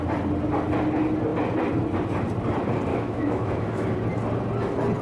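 Electric commuter train car running, heard from inside: a steady rumble and hum, with a run of knocks and clatter in the first couple of seconds and one more knock near the end.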